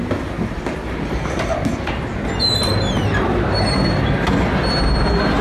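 Footsteps on a polished tile floor with several short, high squeaks from about halfway through, one sliding down in pitch: sneaker soles squeaking on the floor.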